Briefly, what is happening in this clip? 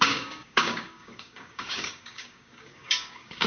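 Steel center stand of a Honda Helix scooter being pushed down with a foot as the scooter is rocked up onto it.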